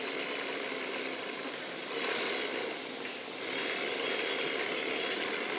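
The 3D-printed hydraulic pump of a 1/16-scale model excavator running with a steady hum. It grows louder in two stretches, then cuts off suddenly near the end.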